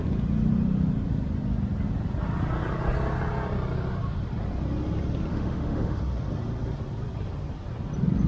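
Motor scooter engines and car traffic running at low speed in a slow-moving jam, a steady low rumble that swells near the end.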